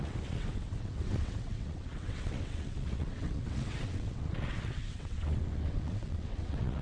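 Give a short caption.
Heavy wind buffeting a GoPro Hero 7 Black's microphone at skiing speed. Under it, skis hiss and scrape on steep snow, swelling and fading with each turn.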